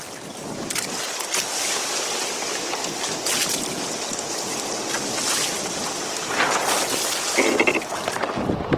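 Water rushing and splashing along the hull of a sailing kayak under way through choppy sea, with wind buffeting the microphone. The splashing grows louder and choppier, with knocks, in the last few seconds.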